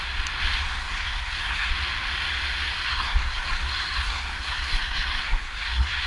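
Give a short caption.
Skis hissing and scraping over hard, crusty snow on a downhill run, swelling and easing with the turns, under a steady rumble of wind buffeting the action camera's microphone. Scattered short knocks run through it.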